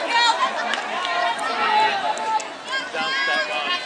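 Several women's voices calling and chattering over one another, unintelligible. This is softball players' chatter during play.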